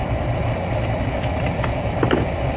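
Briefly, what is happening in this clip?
A few light clicks from fingers handling an iPhone X's glass and frame on a repair mat.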